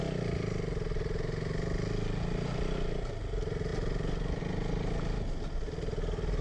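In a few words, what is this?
motorcycle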